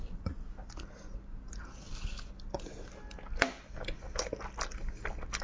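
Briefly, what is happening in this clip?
Close-miked eating: bites into glazed pork belly and wet chewing, heard as many short, irregular clicks and smacks.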